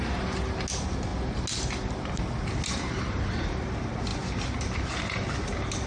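Plastic latch clips on a Loreda trail camera's case snapping open in four sharp clicks between about a half and two and a half seconds in, then softer clicks as the opened case is handled. A steady low hum runs underneath.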